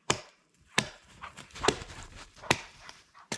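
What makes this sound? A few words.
hand saw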